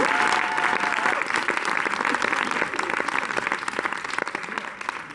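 Small audience applauding by hand, loud at first and gradually thinning out.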